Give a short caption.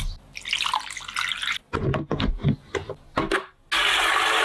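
Drink-making sounds: liquid poured in short runs again and again, with clicks and knocks of cups and utensils.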